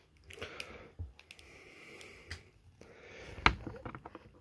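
Small plastic clicks and handling noises from a plastic action figure being adjusted and posed by hand, with its cloth cape shifted. The sharpest click comes about three and a half seconds in, with a run of lighter ones near the end.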